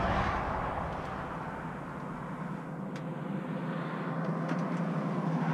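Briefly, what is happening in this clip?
Highway traffic passing close by, several vehicles one after another, each swelling and fading away.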